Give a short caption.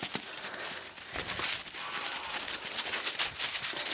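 Domestic geese honking in short calls a few times, over constant crunching footsteps in snow.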